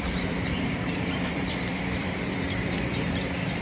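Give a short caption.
Outdoor ambience: scattered faint bird chirps over a steady low hum.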